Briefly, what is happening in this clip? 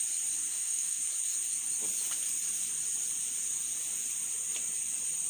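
A steady, high-pitched chorus of night insects, most likely crickets, with a few faint clicks.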